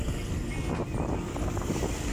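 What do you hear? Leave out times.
Motorcycle engine running steadily while being ridden, with a continuous low rumble.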